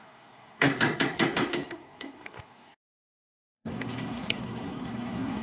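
A spoon scraping through thick tomato gravy in a stainless steel pan, then a quick run of sharp taps of the spoon against the pan. After a short break, a steady low hum runs on.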